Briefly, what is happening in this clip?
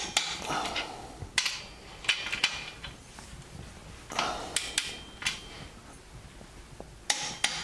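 Click-type torque wrench ratcheting on main bearing cap bolts as they are drawn down to 40 foot-pounds, heard as about five short bursts of sharp metallic clicks with pauses between them.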